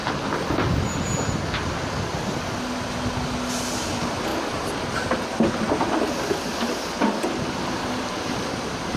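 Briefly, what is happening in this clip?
Heavy vehicle noise: a steady rumble with scattered metallic clanks and knocks.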